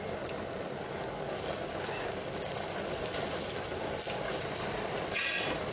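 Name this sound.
soldering flux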